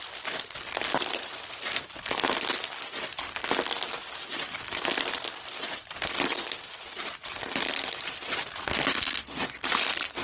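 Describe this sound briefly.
A glue-based slime being squished, pressed and stretched by hand, making a continuous run of irregular wet, crackly squishes and snaps.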